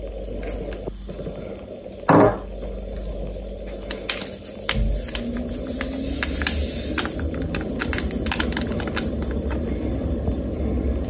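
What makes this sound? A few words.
paper sachet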